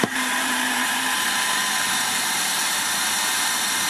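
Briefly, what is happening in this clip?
Parkside PTBMOD 710 B2 bench drill press running at about 1760 rpm, its 4 mm twist bit cutting into a steel bar: a steady motor hum with several fixed tones over the grinding of the cut, holding speed without bogging.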